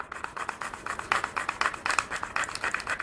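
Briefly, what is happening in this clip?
A stick scraping pressed blush powder out of a plastic compact in quick, repeated scratching strokes, with runs of rapid clicks.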